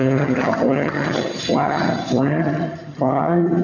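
Speech: a man talking in a room.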